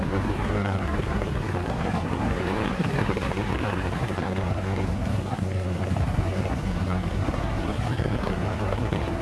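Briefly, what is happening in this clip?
Small quadcopter drone's motors and propellers running steadily, heard from the drone's own camera as a loud, unchanging hum with a hiss over it.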